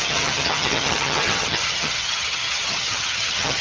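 Cornmeal-breaded catfish fillets deep-frying in hot oil: a steady, dense sizzle with small crackles.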